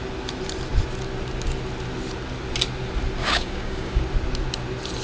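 Clear plastic trading-card holders handled and set down on a table: a soft knock about a second in, a few light clicks, and a short sliding swish about three and a half seconds in, over a steady low hum.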